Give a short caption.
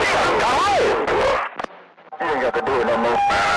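Loud, distorted radio voices that are hard to make out, typical of CB radio traffic heard through the set's speaker.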